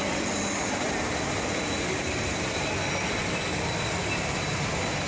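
Steady, even rushing noise with a faint high steady whine. It starts abruptly at an edit and carries no speech.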